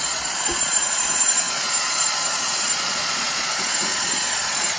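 Dyson DC58 cordless handheld vacuum running steadily with a high whine as it vacuums dust from fridge condenser coils. About four and a half seconds in it is switched off and the motor winds down with a falling whine.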